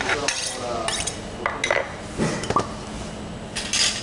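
A chef's knife scraping chopped shallot off a cutting board into a metal pan: a series of scrapes and clinks of the blade against board and pan.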